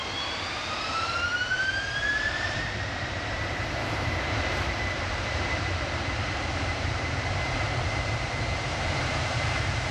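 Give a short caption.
Airbus A330-200's twin jet engines spooling up to takeoff thrust.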